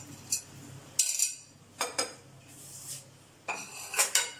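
A spoon clinking and scraping against glass mixing bowls: a string of sharp clinks, with a cluster in the first couple of seconds and another about four seconds in.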